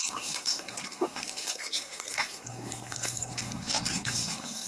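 Glossy Panini Prizm trading cards handled and flipped through by hand: faint, irregular short clicks and slaps as the cards slide off one another. A faint low hum runs through the middle of the stretch.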